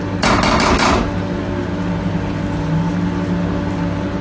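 A metal utensil clattering and scraping against a cooking pot in a quick run of knocks just under half a second in, over a steady low background hum.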